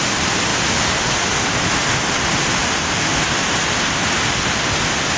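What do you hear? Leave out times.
Steady rush of a fast white-water mountain stream.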